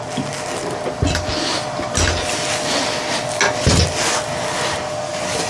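A few knocks and bumps as a heavy wooden log is shifted about on the lathe and its support jack, the loudest a thump a little before the four-second mark, over a faint steady hum.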